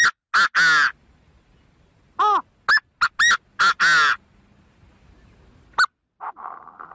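Chinese francolin calling: loud, harsh phrases of five or six rising-and-falling notes, the last one drawn out, repeated about every three seconds. A single short note and a rougher, buzzy call follow near the end.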